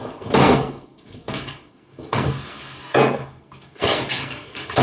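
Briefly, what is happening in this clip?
Knocks and clatters against a stainless-steel mixing bowl and a stand mixer as it is loaded and its head lowered.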